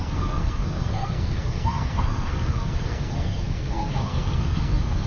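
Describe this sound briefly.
Rural field ambience: many short bird calls scattered throughout over a steady low rumble.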